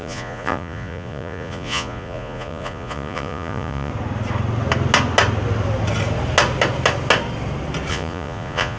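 Metal spatula clinking and scraping on a large flat griddle as a heap of noodles is tossed and stir-fried. The clinks are sharp and irregular, a few early on and more packed together in the second half, over a steady low hum.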